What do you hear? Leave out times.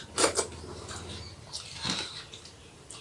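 Eating by hand: rice being mixed on plates, and the mouth sounds of a handful being taken and chewed. There are a few short, sharp smacks.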